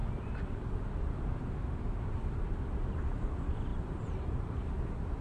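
Bees buzzing among the blossoms of a white ipê tree, under a steady low rumble that is the loudest thing heard; a short sharp sound right at the start.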